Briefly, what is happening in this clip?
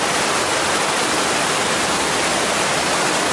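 Waterfall pouring over rocks into a pool: a steady, even rush of falling water.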